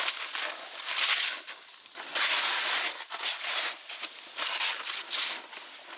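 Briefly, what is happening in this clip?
A snowboard sliding and carving through snow.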